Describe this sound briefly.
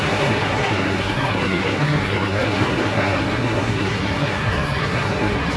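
Shopping-mall interior ambience: a steady low hum with faint distant voices in the background.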